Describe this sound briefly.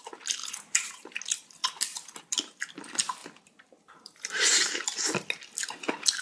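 Close-miked eating sounds of a meal of cubed radish kimchi and pork-bone soup: continuous, irregular crunching and chewing.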